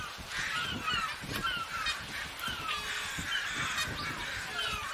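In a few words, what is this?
goose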